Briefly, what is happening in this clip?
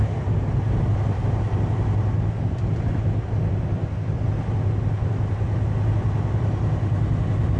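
Heavy truck's diesel engine droning steadily inside the cab while driving, over an even road noise.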